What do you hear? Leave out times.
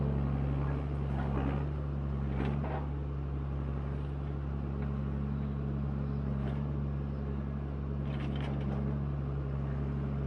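John Deere 1410D forwarder's 6.8-litre diesel engine (the older, loud pre-Eco3 version) running steadily under working load.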